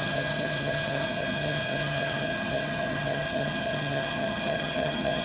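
Electric hydraulic power unit of a Vevor 7,000 lb portable car lift running steadily: a motor-pump hum with a higher whine, pumping fluid to raise the lift under a car.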